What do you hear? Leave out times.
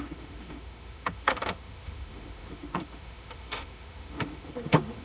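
Irregular metallic clicks and clinks from a wrench, a nut and cable lugs as battery cables are unbolted from a battery-monitor shunt.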